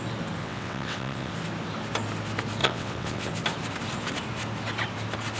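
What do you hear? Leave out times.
Wet scrubbing and rubbing of a hand-held wheel-cleaning brush working between alloy wheel spokes and around the brake caliper, with scattered light clicks and taps as it knocks the metal. A low steady hum sits underneath.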